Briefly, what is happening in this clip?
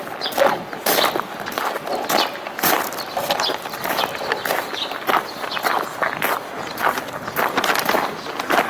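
Footsteps crunching on loose gravel at a steady walking pace, one step after another.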